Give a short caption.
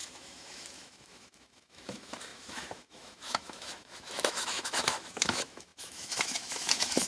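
A stand-up pouch of dried nettle leaf crinkling as it is handled.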